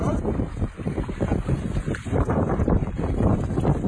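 Wind buffeting the microphone in gusts, over water lapping at the shore.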